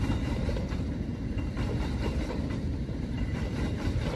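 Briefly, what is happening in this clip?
Grain hopper wagons of a freight train rolling past at close range: a steady rumble with the clatter of wheels over the rails.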